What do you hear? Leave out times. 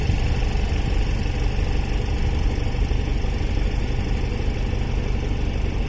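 Excavator's diesel engine idling steadily, a continuous low rumble with a constant hum.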